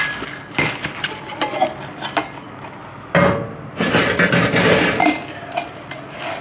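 Stainless-steel cocktail shaker tins and bar tools clinking and knocking. The ice rattle of the shake stops right at the start, then come scattered clinks, a sharp knock about three and a half seconds in, and a run of clattering after it as the shaker is opened and readied for straining.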